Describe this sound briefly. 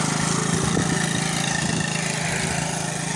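Small three-wheeled ATV's engine running steadily at low speed while being ridden.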